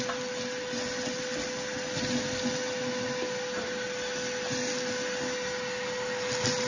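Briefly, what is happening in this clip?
Stanley shop vac running with a steady whine, sucking creosote chunks and flakes out of a wood stove's pipe collar, with a rattling rush as debris goes up the hose.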